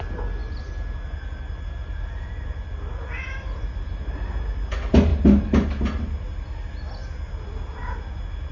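Domestic cat meowing: a short rising meow about three seconds in, then a quick cluster of louder, short sounds from about four and a half to five and a half seconds in, and a faint call near the end.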